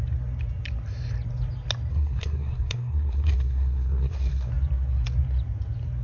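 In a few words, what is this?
bird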